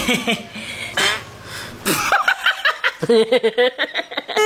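A woman laughing hard in quick repeated bursts. Just before the end a high, steady held tone cuts in abruptly.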